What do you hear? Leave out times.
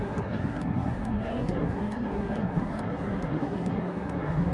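Steady rumble of road traffic on the highway bridge overhead, loud and continuous.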